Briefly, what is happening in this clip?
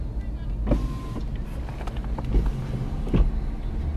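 Inside a car's cabin at low speed: a steady low engine and road rumble.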